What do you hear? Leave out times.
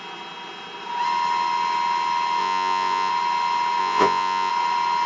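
Electrosurgical (electrocautery) unit's activation tone.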